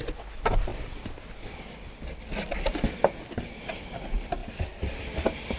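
Cardboard shipping box being handled and opened by hand: a few sharp knocks as the box is moved, then the scraping and rustling of its flaps being folded back.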